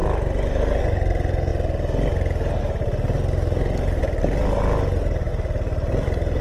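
Dirt bike engine running steadily while the bike is ridden over rough ground, with wind rumbling on the microphone.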